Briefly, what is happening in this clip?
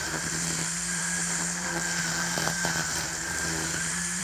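Ryobi 40V battery-powered string trimmer running steadily, its spinning line whirring as it cuts through tall grass.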